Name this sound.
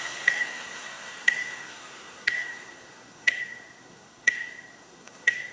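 metronome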